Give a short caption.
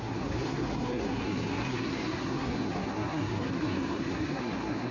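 Steady road traffic passing at a busy junction: a double-decker bus, a lorry and cars, engine and tyre noise.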